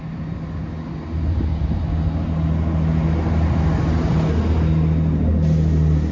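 Class 165 diesel multiple unit passing, its diesel engines running with a steady low drone that grows louder about a second in, over rumbling wheel and track noise.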